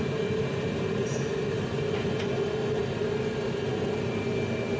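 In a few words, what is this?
machinery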